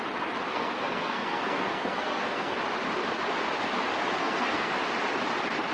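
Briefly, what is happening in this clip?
River water rushing over rocks in a small rapid, a steady rushing noise.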